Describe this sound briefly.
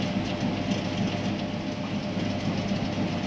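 Steady mechanical rumble with a constant low hum and a faint fixed tone, unchanging throughout.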